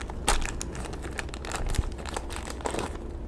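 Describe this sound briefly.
Plastic packaging being handled and crinkling.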